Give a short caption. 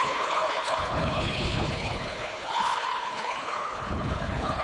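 A basketball being dribbled on a gym's hardwood floor during live play, with voices in the background.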